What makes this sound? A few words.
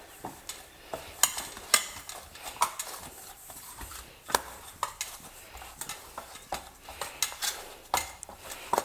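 steel plate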